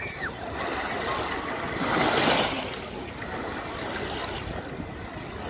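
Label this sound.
waves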